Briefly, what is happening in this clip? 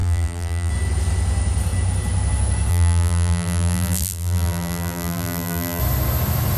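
Metra diesel commuter train rolling past: a loud low diesel locomotive rumble that swells as the locomotive passes.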